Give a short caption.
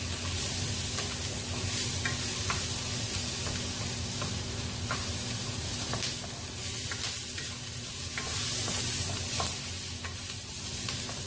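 Chopped onion and bell peppers sizzling steadily in hot oil in a wok, with a wooden spatula scraping and clicking against the pan now and then as they are stirred.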